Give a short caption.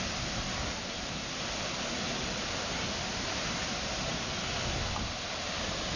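Loud, steady rush of a waterfall.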